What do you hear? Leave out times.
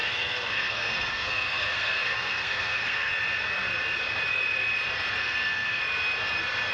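Jet engines of a taxiing Alaska Airlines Boeing 737-200, its Pratt & Whitney JT8D turbofans giving a loud, steady whine over a rushing roar.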